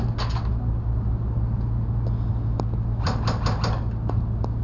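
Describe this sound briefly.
Several short bursts of rapid clicking from airsoft guns firing on full auto.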